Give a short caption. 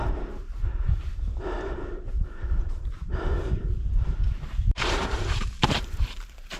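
Footsteps kicking and crunching up steep, wet spring snow in an uneven rhythm, with hard breathing and a heavy low rumble on the microphone.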